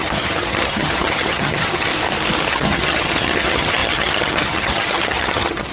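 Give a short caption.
Steady rain falling, with many separate heavy drops clicking onto a surface.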